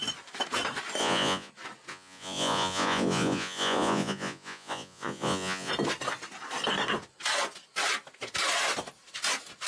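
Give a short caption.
Building work with hand tools on brick and concrete: scraping, knocking and clinking in uneven spells, with a few squeaks.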